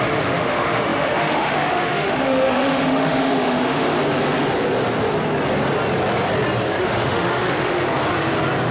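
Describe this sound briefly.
A field of IMCA Modified dirt-track race cars with V8 engines running together around the oval: a steady, layered engine noise with several pitches rising and falling as the cars pass.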